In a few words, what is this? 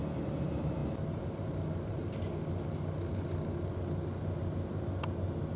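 machinery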